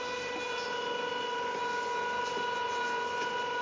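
Tower crane's electric drive motors whining steadily, one high pitched tone with several overtones, as the crane slews a suspended load.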